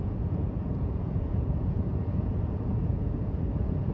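Road and wind noise of a moving car: a steady low rumble.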